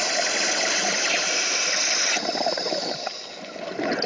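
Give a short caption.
Scuba diver breathing through a regulator underwater.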